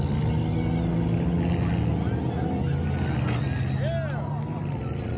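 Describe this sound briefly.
Several compact demolition-derby cars' engines running and revving hard, their pitch rising and falling as they accelerate and ram each other.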